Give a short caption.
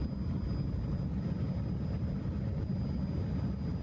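Helicopter in flight heard from inside the cabin: the steady drone of the rotor and engine, with a thin high whine held throughout.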